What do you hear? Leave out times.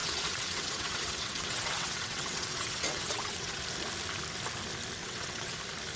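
Fish frying in a pan of hot oil on a portable gas stove, a steady sizzle, with a few sharp clinks of a metal spatula against the pan as the fried fish are lifted out.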